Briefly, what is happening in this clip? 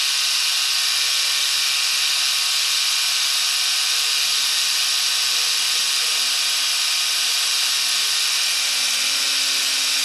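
Milling machine spindle with an end mill cutting aluminium dry: a loud, steady whine with high chip hiss.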